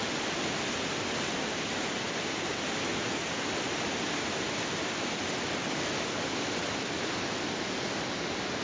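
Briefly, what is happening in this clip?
Rushing river water churning through whitewater: a loud, steady rush with no breaks.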